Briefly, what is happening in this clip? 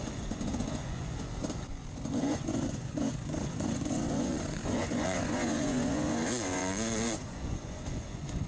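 Off-road enduro motorcycle engine running hard under a rider.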